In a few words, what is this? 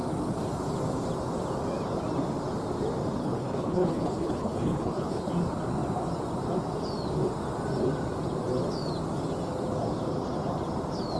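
bird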